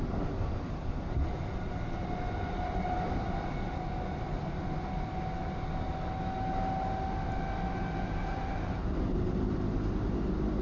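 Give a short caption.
Kintetsu 3200 series electric train running, heard from inside the car: a steady heavy rumble of wheels on rail.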